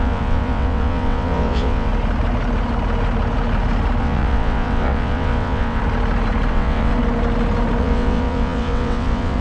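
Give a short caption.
Massey Ferguson 135's 2.5-litre three-cylinder diesel engine running steadily while pulling a two-furrow reversible plough.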